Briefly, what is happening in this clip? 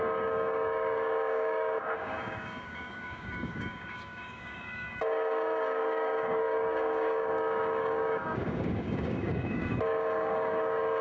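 Union Pacific freight train of covered hopper cars rolling past, a loud, steady rumble of wheels and cars.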